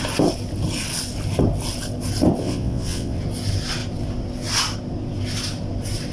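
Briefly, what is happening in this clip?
Gloved hand kneading and pressing a ground-meat embutido mixture in a plastic bowl.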